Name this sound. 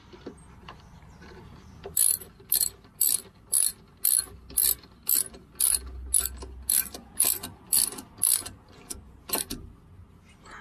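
ratchet wrench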